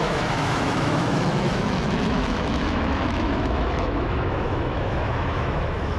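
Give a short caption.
Jet noise from USAF Thunderbirds F-16 Fighting Falcons flying past in formation: a loud, steady rush with no clear rise or fall.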